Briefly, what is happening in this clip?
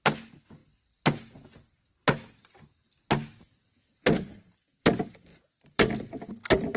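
Machete chopping into a green bamboo pole.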